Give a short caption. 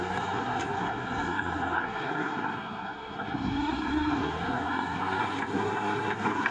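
Caterpillar D6R XL crawler bulldozer's diesel engine running under load with a steady drone.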